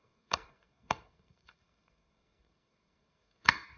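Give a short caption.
Shaving-cream slime squeezed and worked by hand, making sharp little pops.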